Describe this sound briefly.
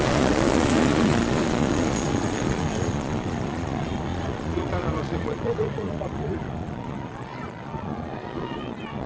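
Mil Mi-8-family military transport helicopter taking off close by: the rotor and turbines run very loud, with wind rumble on the microphone.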